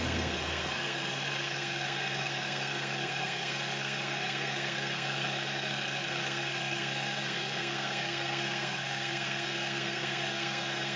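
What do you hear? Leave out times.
Small homemade electric motor, a steel disc rotor between two coil electromagnets fed from a 6 V transformer, running steadily with a hum and a strong hiss.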